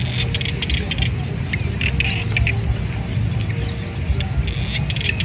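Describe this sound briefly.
Outdoor field ambience: many short, scattered chirps and clicks over a steady low rumble.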